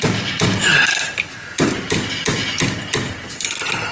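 Hand ratchet wrench clicking in an uneven series of sharp clicks as loosened brake caliper bolts are backed out.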